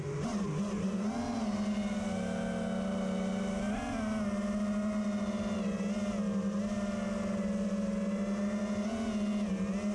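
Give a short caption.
FPV quadcopter's brushless motors and propellers whining at a fairly steady pitch.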